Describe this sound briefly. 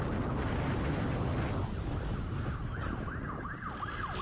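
Police siren sounding in a fast warbling yelp without a break, over loud engine and road noise. An engine revs up and down a few times underneath.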